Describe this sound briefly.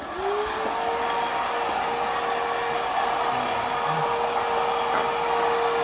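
Handheld hair dryer picked up and switched on: a few knocks and clicks of handling.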